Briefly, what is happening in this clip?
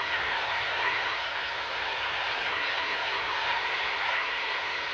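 Airbus A330 turbofan engines held at high power in a ground engine test, a steady jet noise with a steady whine over it. This is the run-up that checks the engines before the aircraft flies again after years in storage.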